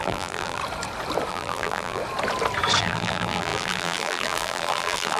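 Soft water lapping and small splashes against a floating board on calm open water, growing a little louder near the end.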